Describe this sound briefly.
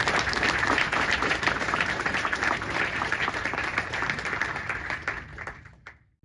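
Audience applauding.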